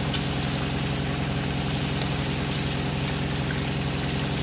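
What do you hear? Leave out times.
Steady motor hum of a kitchen range hood fan over oil sizzling as fish fry in a wok.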